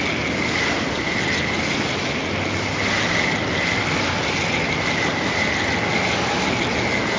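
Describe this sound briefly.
Steady rush of river water with wind buffeting the microphone, and a faint high tone wavering up and down over and over.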